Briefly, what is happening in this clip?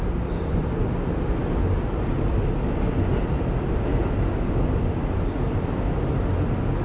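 Steady running noise heard inside an R211A subway car as it travels along open track: a continuous low rumble of wheels on the rails.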